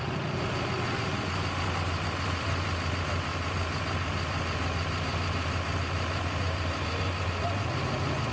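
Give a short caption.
Pickup truck engine running at a steady idle.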